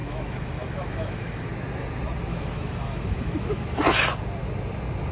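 Steady low background rumble of a car park, with one short, sharp burst of noise about four seconds in.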